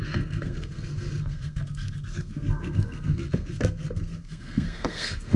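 An old piston oil ring scraping carbon out of the ring grooves of an LS 5.3 V8 piston: faint, irregular scratching and small clicks of metal on metal, with heavy breathing close to the microphone.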